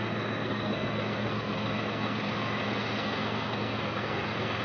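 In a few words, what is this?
locomotive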